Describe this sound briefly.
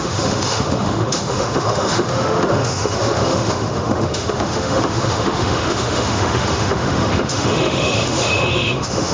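A steady engine drone runs throughout.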